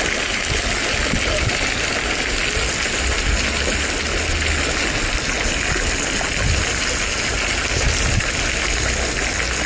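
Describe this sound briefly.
Steady rush of running water with a low rumble underneath.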